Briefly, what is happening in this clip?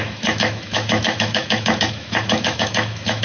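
Cleaver slicing lemongrass stalks into thin rings on a wooden cutting board.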